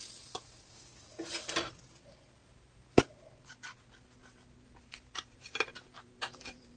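Spatula clicking and scraping against a ceramic plate and frying pan as pieces of egg-filled toast are lifted off and set on the plate: scattered light taps, the sharpest about three seconds in.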